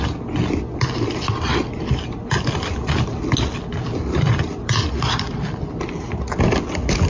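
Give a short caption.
A mouthful of crunchy cereal, Chocolate Chip Cookie Dough Krave mixed with Toast Crunch, chewed close to the microphone.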